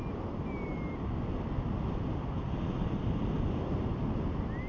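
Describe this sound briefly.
Steady wind rushing over the microphone of a paraglider in flight, with a variometer sounding several runs of short high beeps that rise and fall in pitch, the climb tone that signals the wing is rising in lift.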